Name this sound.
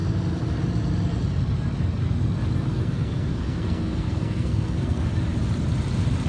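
vehicle engines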